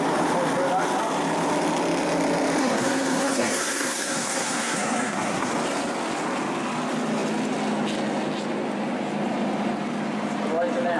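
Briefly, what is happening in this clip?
Pro Late Model stock car's V8 running at low speed, a steady engine drone, with indistinct voices mixed in.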